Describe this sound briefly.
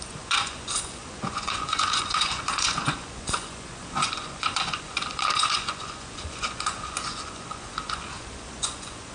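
Coins and grit rattling, clinking and scraping inside the plastic tank of a Kärcher WD1 wet and dry vacuum as it is tilted and cleared out by hand, in irregular short clicks.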